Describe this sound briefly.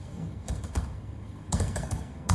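Computer keyboard typing, faint, in short runs of keystrokes with brief pauses between them.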